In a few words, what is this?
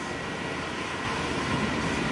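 thunder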